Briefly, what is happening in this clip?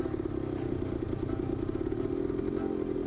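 1972 Yamaha LT2 100's single-cylinder two-stroke engine running at a steady, even pitch, held at constant revs throughout.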